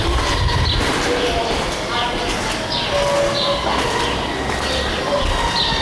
Vallecas, Madrid - Fibonacci Flash-Forward [F(0)-F(11)] #WLD2018
Acoustic Mirror: Fibonacci Flash-Forward [F(0)-F(11)] #WLD2018 ---
Go out on a soundwalk. Listen. Walk. Make your steps follow a
Fibonacci sequence. Listen to your steps. Listen to the
numbers. Listen a few steps ahead into the future. Walk a few steps
ahead into the future.
Madrid, Spain, 18 July 2018, 10:24